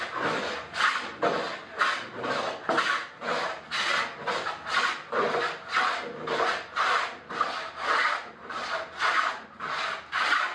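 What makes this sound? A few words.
hand plane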